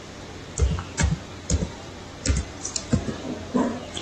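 Computer keyboard typing: about eight faint, separate key clicks at an uneven pace as a word is typed.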